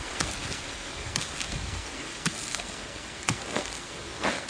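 A coconut palm trunk being split and broken open: a series of sharp cracks and knocks, about one a second, over a steady hiss.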